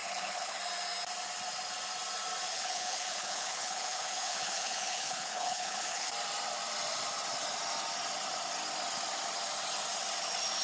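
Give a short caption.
Bandsaw cutting through wood, the blade rasping steadily through the board.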